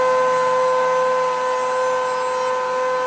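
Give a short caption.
Router motor on a PantoRouter joinery machine running with a steady high whine while a small test rabbet is cut in a wooden piece; the pitch sags slightly as the cut is fed.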